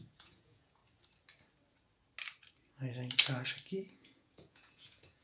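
Light clicks and knocks of a baitcasting reel's plastic and metal parts being handled and set down, the loudest a sharp click about three seconds in. A voice is heard briefly around the middle.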